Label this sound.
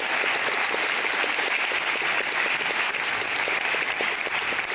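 applause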